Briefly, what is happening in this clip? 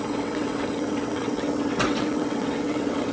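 Sunbeam stand mixer's motor running steadily with a constant hum and whine as its two beaters whip butter and sugar in a stainless steel bowl.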